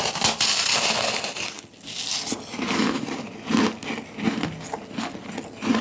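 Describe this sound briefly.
Crisp crunching of a large meringue cookie being bitten and chewed.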